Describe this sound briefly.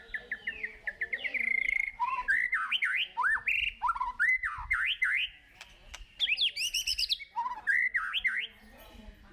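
White-rumped shama singing: a run of short quick notes that speeds up into a trill.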